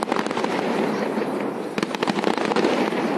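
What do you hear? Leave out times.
Fireworks going off in a dense, continuous crackle of many rapid small pops.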